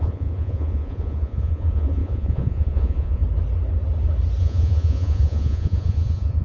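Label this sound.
diesel locomotive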